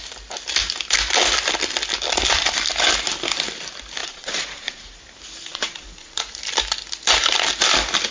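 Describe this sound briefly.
Plastic wrapping on baseball trading card packs crinkling and tearing open in several bursts, with light clicks of cards being handled between them.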